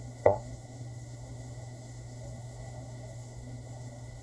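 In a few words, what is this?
chess move sound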